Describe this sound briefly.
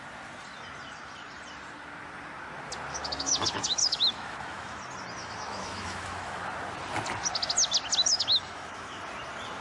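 Birds trilling over a steady background of road traffic.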